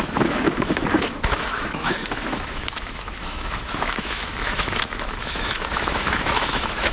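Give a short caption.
Mountain bike riding down a dirt trail: tyres rolling over rough ground and the bike rattling, with frequent clicks and knocks, over a steady low rumble of wind on the camera's microphone.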